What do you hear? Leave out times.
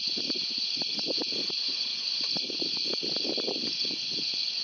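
Night insect chorus: a steady, high-pitched chirring with a fast regular pulse.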